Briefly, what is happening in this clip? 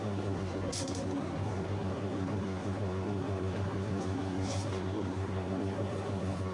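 A steady low mechanical hum with light, scattered clicks and taps.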